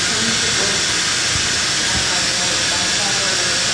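Steady, even hiss of background noise on a factory floor, with no distinct event.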